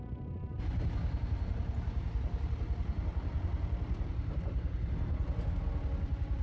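Military helicopter heard from inside the troop cabin: dense, steady rotor and engine noise with a fast low pulsing beat. It jumps abruptly louder about half a second in.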